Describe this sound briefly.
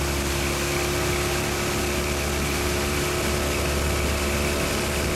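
Motorboat engine running steadily under way, a constant drone with a strong low hum and several held pitches.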